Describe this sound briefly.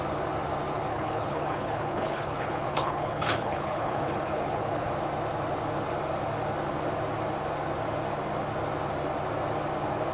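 Steady ventilation hum filling the room.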